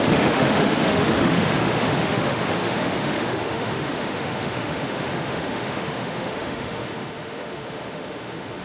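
Floodwater from a tripped timber driving dam rushing down a creek bed as a torrent. It is loudest at the start and dies away steadily as the surge passes.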